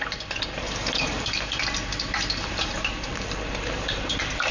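Egg rolls deep-frying in hot oil: a steady fizzing crackle with scattered pops, which gets louder and busier near the end.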